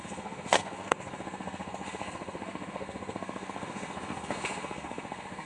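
A small engine running steadily with a fast, even beat. A knock comes just under half a second in, and a sharp click follows a moment later.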